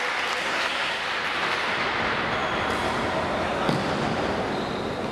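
Badminton play in a sports hall: a steady hubbub of voices, with a sharp racket-on-shuttlecock hit about four seconds in and a short high shoe squeak on the wooden court near the end.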